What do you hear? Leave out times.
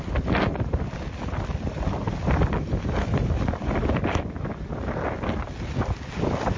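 Transport helicopter hovering overhead with an underslung load: loud rotor noise, with the rotor downwash gusting over the microphone.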